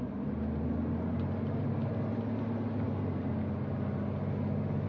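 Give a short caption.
Acco truck's diesel engine heard from inside the cab.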